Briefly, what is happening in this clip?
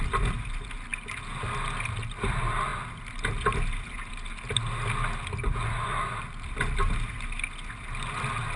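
Single racing scull being rowed at a steady low stroke rate of about 17–18 strokes a minute. Water washes along the hull.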